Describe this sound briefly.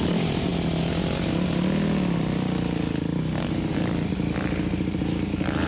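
Dirt bike engine running under the rider, revved up and down as the bike is ridden.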